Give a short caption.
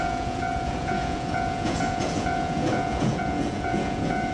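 Japanese level-crossing warning bell ringing in a steady repeating ding, over the wheels and running gear of a JR Kyushu 817 series electric train clattering slowly over the rail joints as it passes.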